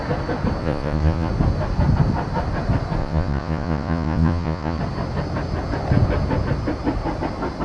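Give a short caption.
Ex-Port Talbot Railway GWR 0-6-0 saddle tank steam locomotive No. 813 chuffing as it hauls its train.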